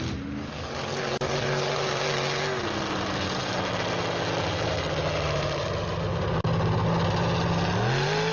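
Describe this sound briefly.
Lifted mud-bog truck engine revving hard as the truck churns through a mud pit.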